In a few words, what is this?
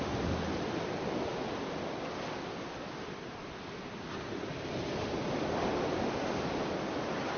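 ocean waves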